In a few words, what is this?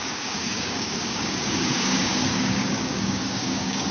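rain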